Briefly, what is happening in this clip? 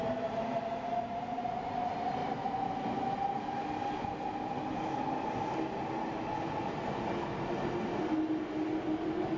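Nankai electric train pulling out and accelerating past.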